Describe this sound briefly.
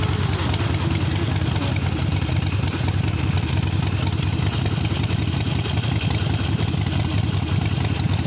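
Harley-Davidson Sportster V-twin idling steadily.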